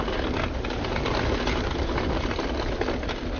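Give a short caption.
A mountain bike descending a dirt singletrack at speed: wind noise on the microphone and tyre noise on the trail, with scattered small clicks and rattles.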